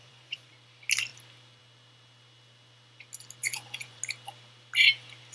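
Close-miked eating sounds of a person eating pasta: wet chewing and mouth smacks in scattered short bursts, the loudest about five seconds in.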